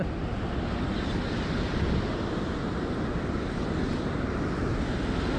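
Steady rush of turbulent water pouring out below the dam gates, mixed with wind buffeting the microphone.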